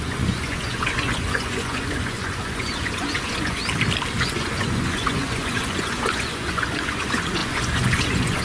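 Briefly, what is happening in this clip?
Water splashing and trickling, with a steady low rumble of wind on the microphone.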